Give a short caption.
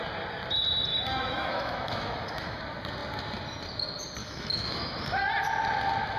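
Basketball being dribbled on a hardwood gym floor during play, with players' voices and calls ringing through the hall.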